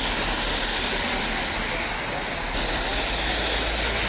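Traffic passing on a rain-soaked road: a steady hiss of tyres on wet tarmac mixed with rain. About two-thirds of the way in it abruptly becomes louder, with a deeper rumble of traffic.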